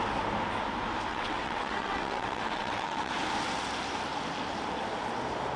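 Steady rushing noise with a low rumble, cutting off abruptly near the end.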